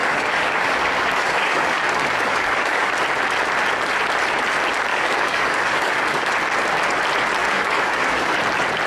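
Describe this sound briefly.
A roomful of people applauding, steady and unbroken.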